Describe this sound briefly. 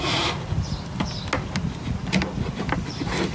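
A few faint, sharp clicks and taps as a DC power plug is pushed into a Raspberry Pi amplifier board's power jack and the board is handled on a table.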